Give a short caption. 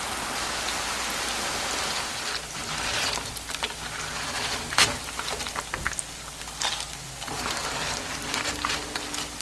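Corn tortilla strips frying in hot vegetable oil in a nonstick pan.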